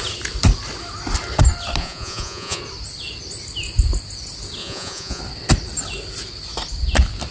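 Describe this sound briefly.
Long-bladed knife chopping and scraping into dry, crumbly soil while sweet potatoes are dug out by hand: scattered soft strikes.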